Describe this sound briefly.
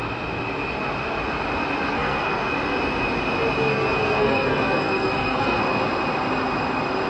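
Santiago Metro AS-02 train pulling into the station and braking to a stop.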